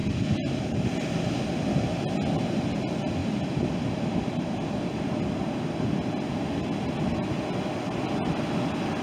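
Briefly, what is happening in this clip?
Ocean surf breaking and washing up a sandy beach, with wind buffeting the microphone in a low rumble.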